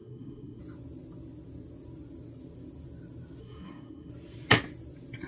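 Low steady room hum, with one sharp click or tap about three quarters of the way through.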